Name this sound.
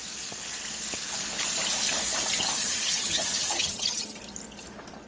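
faucet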